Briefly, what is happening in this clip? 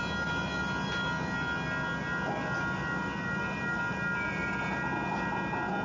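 Freight train of covered hopper cars rolling past, the wheels giving a steady rumble with occasional clacks. A grade-crossing bell rings rapidly and evenly above it.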